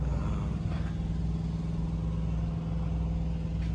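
An engine running steadily at a constant idle, a low, unchanging drone.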